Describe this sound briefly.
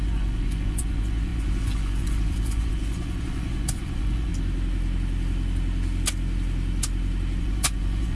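A large knife chopping through barracuda steaks on a wooden cutting board.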